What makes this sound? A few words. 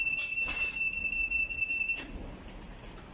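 buzzer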